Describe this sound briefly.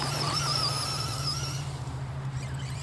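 Traxxas E-Revo 2.0 RC monster truck's electric motor whining as it accelerates and slows across grass, in several bursts that rise and fall in pitch.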